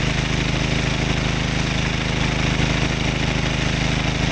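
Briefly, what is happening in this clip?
Small engine driving a water pump, running steadily with an even drone.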